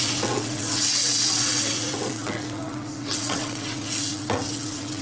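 Hamburger patty sizzling in a small frying pan, the hiss fading after about a second, with a few light taps and scrapes of a spatula against the pan and a sharper tap about four and a half seconds in. A steady low hum runs underneath.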